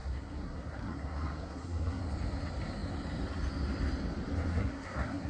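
Bombardier Flexity 2 tram running past close by on street track: a steady low rumble with a faint hum over it.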